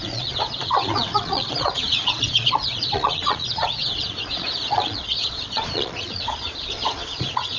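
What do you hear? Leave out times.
Chickens clucking while feeding, with many short calls scattered throughout. Over them runs a continuous high chatter of chicks peeping.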